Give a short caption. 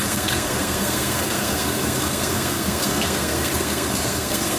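Hot oil sizzling and bubbling steadily as batter-coated sweet potato slices deep-fry in a pot.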